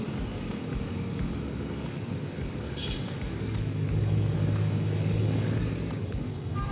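Street traffic: cars and motorbikes running past. About halfway through, a louder low engine drone swells for a couple of seconds, then fades.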